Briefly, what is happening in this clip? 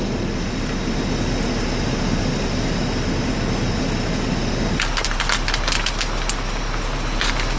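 Clicks and knocks of the pot and stove being handled.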